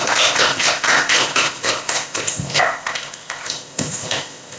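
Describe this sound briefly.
Tarot deck being shuffled by hand.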